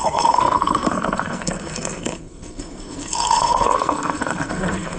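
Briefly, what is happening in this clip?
Two sharp clinks against glass.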